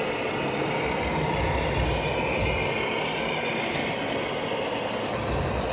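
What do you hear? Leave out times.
1:14 scale radio-controlled model trucks driving in a run of short takes, with steady mechanical truck-like running sounds.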